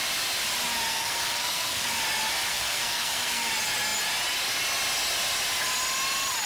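Handheld electric belt sander running against the edge of a particle-board workbench top, grinding it flush and square with a steady, loud whine. Near the end the whine drops in pitch and the sound cuts out.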